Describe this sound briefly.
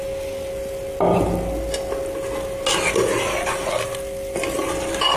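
A steel ladle stirring rice and soya chunks in hot water in a pressure cooker.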